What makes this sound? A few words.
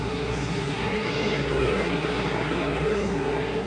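engine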